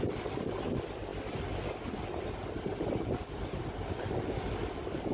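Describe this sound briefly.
Wind buffeting the microphone in irregular gusts over the steady low rumble of a large passenger ship underway, heard from its open deck.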